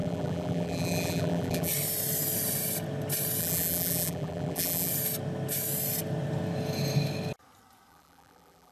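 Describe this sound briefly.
Paint being sprayed onto a small model part in repeated short bursts of hiss, over a steady hum.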